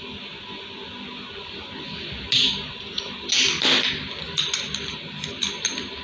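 Light plastic clicks and knocks from a fondant extruder being handled and fitted together. They start about two and a half seconds in with a few sharper knocks, then turn into a run of small quick clicks, about four or five a second.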